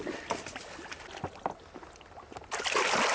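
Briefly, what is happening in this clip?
Shallow, muddy pond water splashing and sloshing as fish are grabbed by hand.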